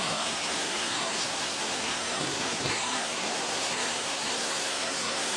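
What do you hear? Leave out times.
Waterfall pouring into a rocky pool: a loud, steady rush of falling water.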